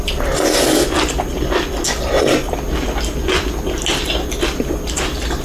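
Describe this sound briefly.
Close-up eating sounds of cold radish-kimchi noodles and steamed dumplings.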